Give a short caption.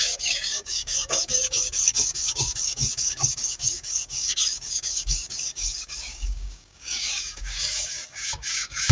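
Sandpaper rubbed by hand over a knife blade.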